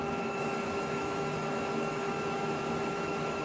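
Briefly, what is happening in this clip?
Running Macintosh SE computer: a steady hum and hiss with a few faint constant whining tones.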